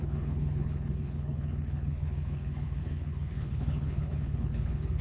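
Ram 3500 pickup's diesel engine running steadily at low speed as the truck rolls slowly, heard from inside the cab as a low rumble with a steady hum. A brief click near the end.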